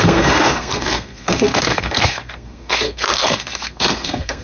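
Packing paper and plastic wrapping crinkling and rustling in hand, in short irregular bursts, as new parts are unwrapped and handled.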